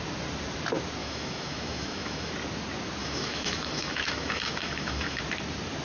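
Black cap of a yellow nail polish bottle being twisted open: a sharp click as it breaks loose, then a run of small ticks and scrapes for about two seconds. A single faint tap comes about half a second in.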